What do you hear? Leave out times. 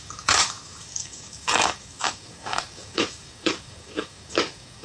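A large lump of Akbulak chalk bitten and chewed close to the microphone: dry crunches.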